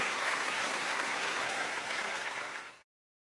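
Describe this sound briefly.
Crowd applause, set in over dead silence as an added effect. It holds steady.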